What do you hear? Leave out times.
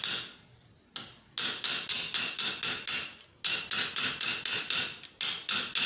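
Rapid light hammer taps on a steel ball bearing seated in the mouth of annealed .50 BMG cartridge brass, swaging a small ridge out of the brass.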